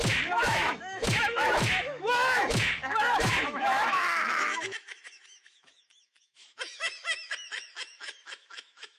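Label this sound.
laughter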